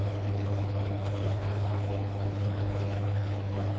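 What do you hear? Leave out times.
Lawn mower engine running steadily while mowing grass: a loud, even drone with no change in pitch.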